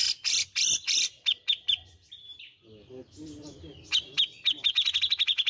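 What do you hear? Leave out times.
Caged grey-cheeked bulbul (cucak jenggot) singing.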